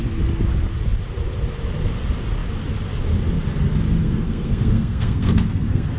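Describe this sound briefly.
Wind rumbling on the microphone with road noise from a Tazer Mini electric scooter riding along.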